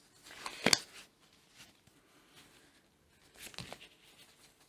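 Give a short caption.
Green disposable gloves rustling and crinkling as they are pulled onto the hands. There are two spells of rustling, each with a few sharp snaps.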